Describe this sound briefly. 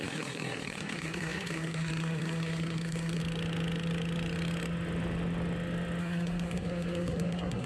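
Small watercraft engine running steadily at speed over the river.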